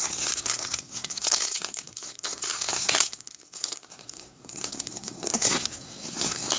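Clear plastic toy bag crinkling and rustling in irregular bursts as hands work a small doll out of it; the crinkling stops shortly before the end.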